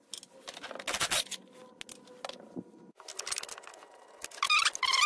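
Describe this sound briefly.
Metal tools and small steel injection-pump fittings clinking, rattling and scraping on a steel workbench in irregular short bursts as the fittings are taken off an old diesel injection pump.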